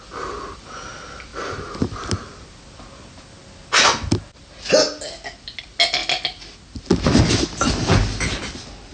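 A boy makes a string of loud, breathy vocal noises right at the phone's microphone in several short bursts, without words. The sound cuts off to dead silence near the end.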